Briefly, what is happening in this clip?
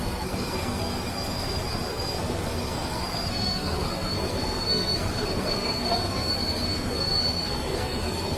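Bombardier Movia C951 metro train pulling out of an underground station.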